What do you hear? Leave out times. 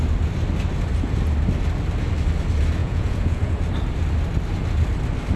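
Steady low rumble of a roll-on/roll-off ferry's engines running, even in level throughout.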